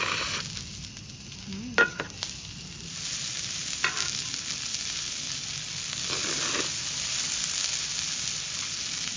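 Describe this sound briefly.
Noodles being slurped from a stainless steel sierra cup in a few long slurps, with chopsticks clicking against the metal cup now and then.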